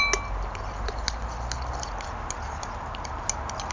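Metal spoon clinking against a ceramic bowl: one ringing tap near the start, then light scattered clicks and scrapes as a chunky dressing is stirred.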